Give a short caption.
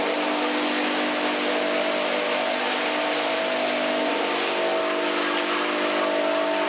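Corn-stick production machinery running: a loud, steady mechanical din with several humming tones that change pitch a few times along the way.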